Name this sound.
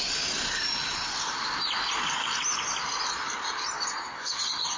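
bird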